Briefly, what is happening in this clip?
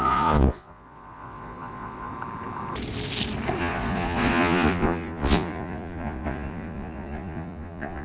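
Mountain bike riding on a dirt and gravel trail.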